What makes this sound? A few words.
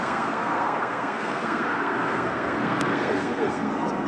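puppy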